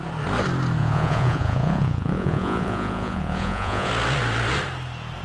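Motocross dirt bike engines revving, the pitch rising and falling again and again as the riders work the throttle over the jumps. It grows loud about half a second in and eases off near the end.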